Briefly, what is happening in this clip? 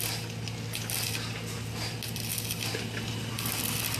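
Stick (shielded metal arc) welding on a steel engine crossmember: the arc crackles and sputters steadily and unevenly.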